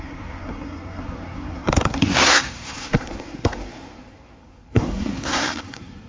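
Consumer fireworks cake firing aerial shots. There are two sharp bangs about two seconds in, two more between three and four seconds, and another about five seconds in. The first and last are each followed by a short crackling hiss as the glitter breaks.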